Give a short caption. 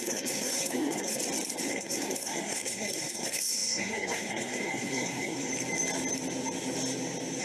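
Loud, steady, noisy soundtrack of a shared art video: a dense wash of harsh noise with a few held high tones, and no voice.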